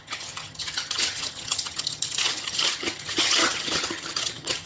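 Crinkly foil wrapper of a 2016 Bowman baseball card pack being torn open and crumpled by hand: a dense run of crackles, loudest in the middle.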